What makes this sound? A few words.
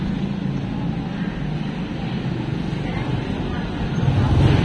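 engine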